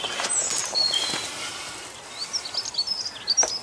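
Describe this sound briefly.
Wild birds chirping and singing, with scattered sharp clicks and knocks.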